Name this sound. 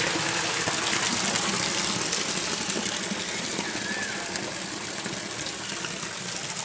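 fountain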